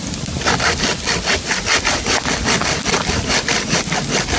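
Wood campfire crackling faintly, with many small, irregular pops and ticks.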